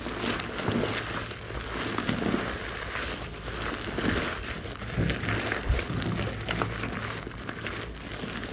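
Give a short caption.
Foamy slime being kneaded, stretched and squeezed by hand in a glass bowl, making a continuous fine, wet crackling.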